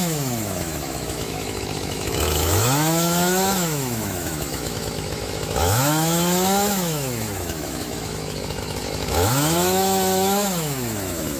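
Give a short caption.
Gas chainsaw idling.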